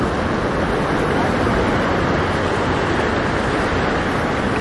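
Steady wash of ocean surf, with wind blowing across the microphone.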